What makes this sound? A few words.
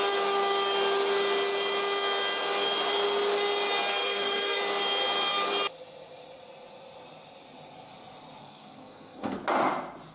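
router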